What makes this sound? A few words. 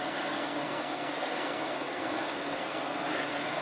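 carpet rake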